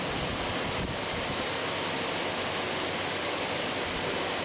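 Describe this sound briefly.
Steady rushing machine noise around a fiber laser cutting machine: a broad hiss over a low rumble, with no cutting hiss.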